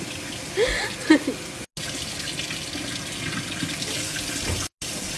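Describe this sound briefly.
Kitchen sink faucet running steadily, a stream of water splashing into the basin.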